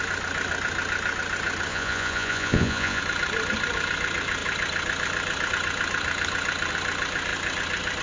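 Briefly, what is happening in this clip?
Sawmill saw and its drive running steadily without cutting, a continuous even drone.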